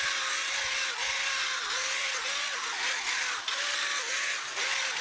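Small handheld power sander with a twist-lock fiber sanding disc grinding down a cast alloy motorcycle wheel: a steady whine over a hiss, the whine dipping in pitch every half second or so as the disc is pressed into the metal.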